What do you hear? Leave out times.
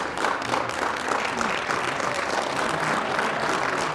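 Audience applauding.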